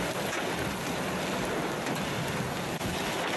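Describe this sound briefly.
Heavy wind-driven rain and hail from a severe thunderstorm pelting down: a dense, steady hiss with many sharp ticks of impacts.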